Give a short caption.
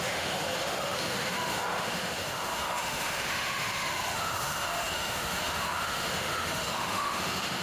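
Metal spinning lathes running steadily in an aluminium workshop: a constant motor hum with a steady high whine over it.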